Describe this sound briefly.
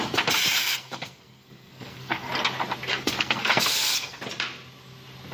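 Perfume filling and crimping machine running.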